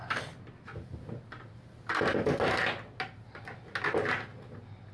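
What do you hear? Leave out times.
Plastic shape-sorter cube and its plastic shape blocks knocking and clattering as they are handled.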